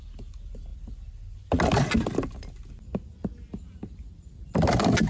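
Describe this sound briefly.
Two bursts of crackling, scraping noise.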